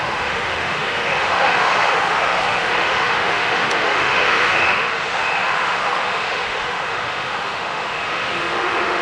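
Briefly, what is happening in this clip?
Boeing 737-800's CFM56-7B jet engines running at low power.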